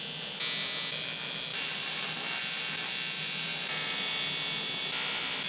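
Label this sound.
welding arc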